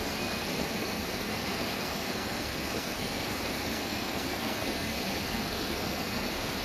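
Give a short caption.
Waterfall: water falling over rocks into a pool, a steady, even rushing noise with no pauses.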